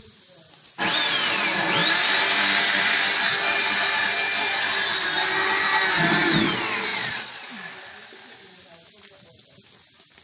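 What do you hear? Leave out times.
Corded electric drill with a step drill bit, drilling into the steel grill.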